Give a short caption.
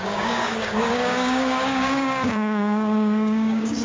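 Ford Fiesta rally car's engine driven hard on a tarmac stage: the revs climb in long rising sweeps, drop suddenly at each gear change, and fall and rise again under braking into corners, with some tyre noise.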